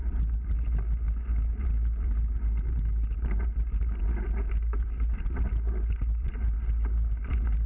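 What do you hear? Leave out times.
Mountain bike ridden fast down a rough dirt trail, heard from a bike- or helmet-mounted action camera: a steady, loud low rumble of wind buffeting the camera's microphone.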